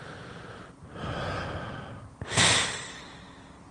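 A man's breathing close to a microphone: a faint breath about a second in, then a louder, short breath about two and a half seconds in, with near silence around them.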